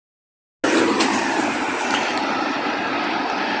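City bus driving away down the street, a steady rush of engine and road noise that starts about a second in and fades a little as the bus moves off.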